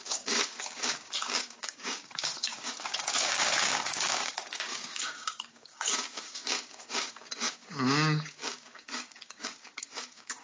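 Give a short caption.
Foil-lined potato chip bag crinkling and rustling as a hand rummages through the chips, with many crisp clicks.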